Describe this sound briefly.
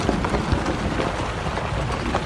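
A jeep driving on a rough, rocky dirt track: steady low rumble with irregular knocks and rattles, mixed with wind buffeting the microphone through the open window.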